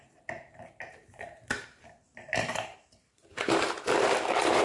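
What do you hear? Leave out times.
Frozen banana pieces and frozen strawberries tipped into a plastic food-chopper bowl, clattering and knocking against the plastic in a run of small hits.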